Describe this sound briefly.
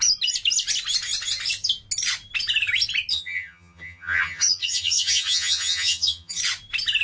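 Oriental magpie-robin singing.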